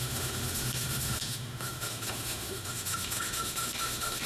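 Small wire brush scrubbing the steel splines of a 42MT starter armature shaft, a run of quick scratching strokes, cleaning dirt and imperfections out of the spline.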